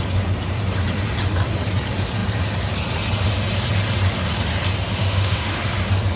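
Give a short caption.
Sliced wild boar meat and asparagus sizzling in a hot wok as they are stir-fried, with chopsticks now and then ticking against the pan. A steady low hum runs underneath.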